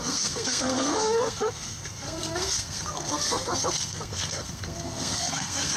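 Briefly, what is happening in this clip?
Backyard hens clucking as they forage, with many short calls that rise and fall in pitch, several at a time.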